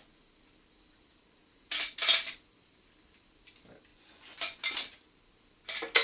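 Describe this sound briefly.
Metal clanks and clinks as a steel clamp is handled and fitted onto a metal rig, in several separate bursts.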